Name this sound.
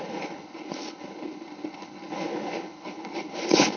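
pencil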